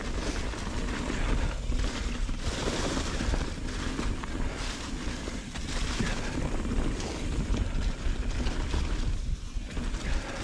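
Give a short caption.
A mountain bike riding down a leaf-covered dirt trail: tyres rolling over leaves and dirt, with frequent short rattles and knocks from the bike over bumps, over a steady low rumble of wind on the microphone.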